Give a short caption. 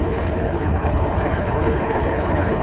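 Twin Mercury outboard motors running at low speed as a center-console boat maneuvers near the ramp.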